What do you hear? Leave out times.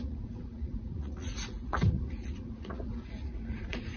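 Loose paper notecards handled by hand: soft rustling and sliding of card stock as they are leafed through and spread out, with a handful of sharper ticks as cards are set down.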